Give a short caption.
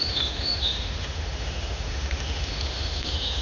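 Birds singing.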